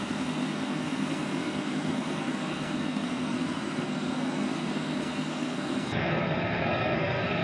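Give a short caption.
F-35 fighter jet's F135 turbofan engine running, a steady loud rush with high whining tones.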